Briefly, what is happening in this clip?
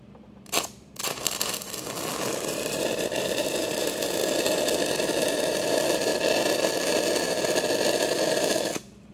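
Stick-welding arc from a 6010 electrode putting a tack on steel pipe.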